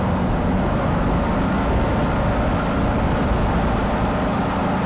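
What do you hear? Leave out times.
Engine and running noise of the airsoft tank, a vehicle driving over rough ground.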